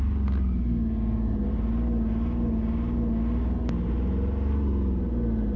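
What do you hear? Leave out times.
Enclosed lifeboat's diesel engine running loudly, heard from inside the cabin, with a deep steady hum. Its pitch wavers up and down again and again.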